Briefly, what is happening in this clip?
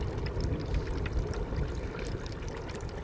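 Breaded bluegill frying in a basket in a pot of hot oil.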